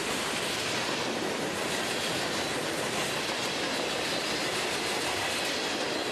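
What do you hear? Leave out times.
Freight train cars, mostly tank cars, rolling past close by at steady speed: a continuous rumble of steel wheels on rail with clickety-clack over the rail joints, and at times a faint high wheel squeal.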